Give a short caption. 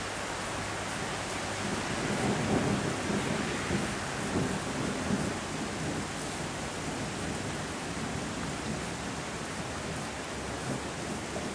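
Heavy rain falling steadily during a thunderstorm.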